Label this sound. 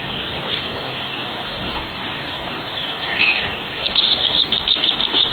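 duckling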